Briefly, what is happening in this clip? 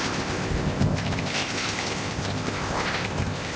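Wind buffeting the microphone.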